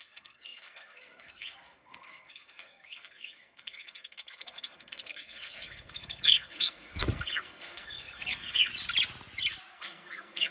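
Budgerigars chirping, faint at first and busier and louder from about halfway through. A single thump sounds a little past halfway.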